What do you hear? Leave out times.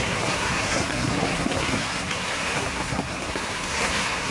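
Wind buffeting the microphone over the rush and splash of water along the hull of a sailing yacht under way.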